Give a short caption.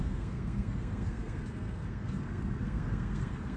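Steady road noise inside a moving car at highway speed.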